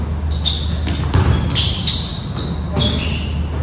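Basketball game on a hardwood gym floor: sneakers squeaking in short high chirps and a basketball bouncing, over a steady low hum.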